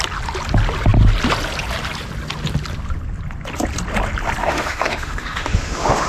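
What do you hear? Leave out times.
Kayak paddles dipping and splashing.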